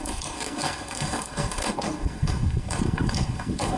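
Irregular scuffs, knocks and clicks of an old car tire being worked by hand and stepped into on gravel, with one sharp click a little before two seconds in.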